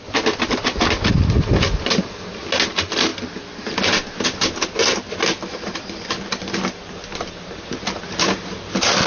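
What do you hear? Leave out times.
Hard plastic cassette cases clattering: irregular sharp clicks and clacks as they are handled and knocked about.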